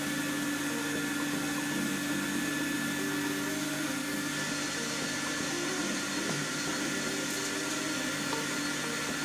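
Steady hum of a cordless drill's motor with a constant whine and hiss as it spins a soft brush over a wet carpet floor mat.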